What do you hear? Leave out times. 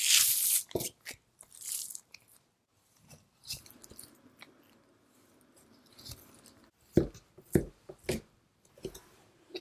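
Long knife cutting through a block of Wagyu beef knuckle (kame-noko): moist slicing strokes of the blade through the meat.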